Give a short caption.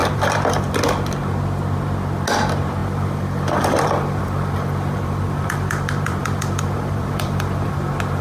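Small plastic toy pieces being handled.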